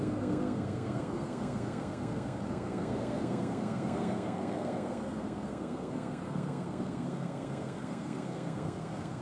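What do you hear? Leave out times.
Steady rumble of an Airbus A320-214's CFM56 jet engines as the airliner comes in on final approach with its landing gear down.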